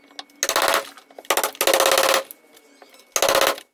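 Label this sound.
chisel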